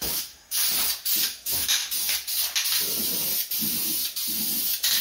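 Aerosol spray can of engine enamel primer hissing in several long passes with short breaks between, as the final strokes of a primer coat go on.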